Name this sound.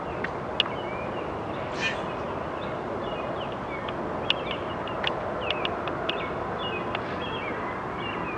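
bicycle ride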